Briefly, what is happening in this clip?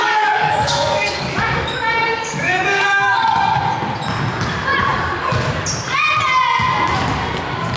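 Basketball game in a large echoing sports hall: a basketball bouncing on the wooden floor again and again, with players and bench calling out.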